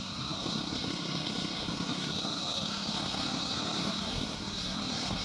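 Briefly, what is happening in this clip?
Off-road motorcycle engines running at riding speed, among them a Honda CRF250X's single-cylinder four-stroke, with a steady rush of wind over the microphone. The engine pitch shifts a few times early on as the throttle changes.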